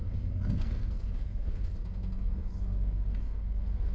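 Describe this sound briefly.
Double-decker bus heard from inside on the upper deck: a deep steady rumble of the engine and running gear. The engine note rises and falls several times as the bus pulls through its gears, with occasional knocks and rattles from the body.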